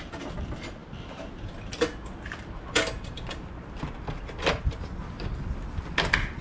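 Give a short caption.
Metal electric meter socket being handled and set up against a house wall: scattered clicks and knocks.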